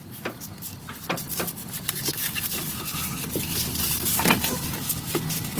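Scattered small clicks and taps of hand work on the plastic coolant connector, hoses and wiring under the truck, over a faint steady low hum.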